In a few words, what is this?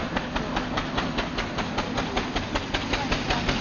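car engine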